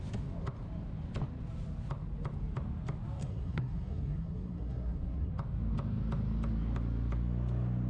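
Cleaver chopping crispy pork, quick irregular strokes about two to three a second. A low engine hum from traffic underneath grows steady and louder about five and a half seconds in.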